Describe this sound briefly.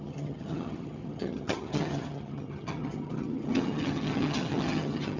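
Metal elevator car doors sliding.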